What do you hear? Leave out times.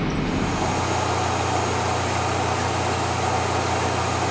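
A heavy mobile crane's diesel engine running steadily during a lift, with scattered metallic clicks.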